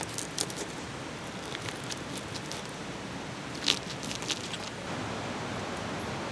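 Knife scoring a grilled sweet potato on a wooden board: scattered light clicks and taps, with a sharper tap about three and a half seconds in, over a steady hiss.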